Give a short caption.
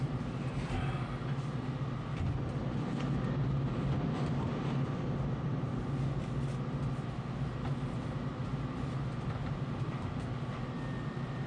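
Hand work on an ice machine's auger and gear motor housing.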